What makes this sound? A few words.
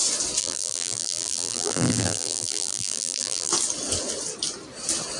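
footsteps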